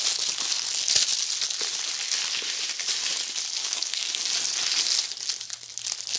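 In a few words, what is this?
plastic wrap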